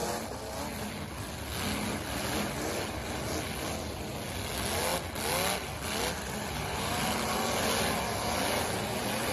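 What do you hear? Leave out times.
Engines of full-size demolition derby cars revving hard over and over, their pitch climbing and dropping, with the sharp bangs of cars crashing into each other several times.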